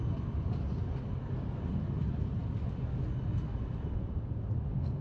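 Steady low rumble of city street noise, traffic and trams, with no distinct single event.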